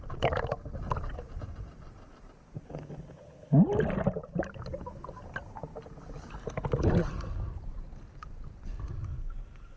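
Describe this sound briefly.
Muffled underwater sound picked up by a camera held under river water.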